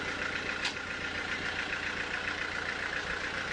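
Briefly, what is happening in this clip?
Large band sawmill running steadily.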